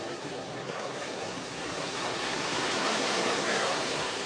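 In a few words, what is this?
ocean waves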